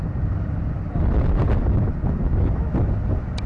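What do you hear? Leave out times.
Car ferry under way: a steady low engine rumble and churning wake, with a faint steady hum at one pitch.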